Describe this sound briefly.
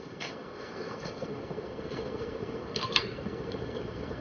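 1998 Hunter Low Profile II 52-inch ceiling fan running on high in reverse: a steady motor hum and air sound.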